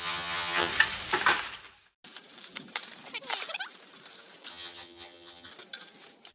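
Clear plastic packaging crinkling and rustling as it is pulled off a stainless-steel grill. About two seconds in the sound cuts out briefly, then goes on thinner and quieter until a second short cut near the end.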